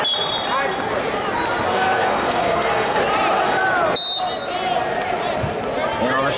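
Spectators and coaches in a gym shouting and talking over one another at a wrestling match, with two short, high whistle blasts from the referee: one just after the start and one about halfway through, at the restart.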